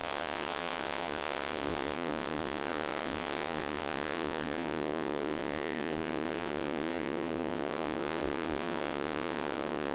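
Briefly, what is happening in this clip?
Mazda RX-8's two-rotor rotary engine running, heard from inside the cabin as a loud, steady, rough rush with no clear rise or fall in pitch. The recording sits near full scale throughout.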